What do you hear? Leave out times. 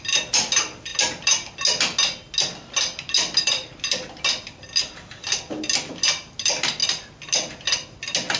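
Hydraulic bottle jack being pumped with its steel handle, the handle clicking and clinking in its socket.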